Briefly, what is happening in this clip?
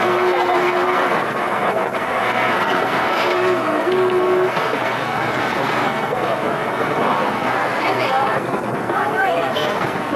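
Miniature park train riding along its track, a steady rumble and rattle throughout.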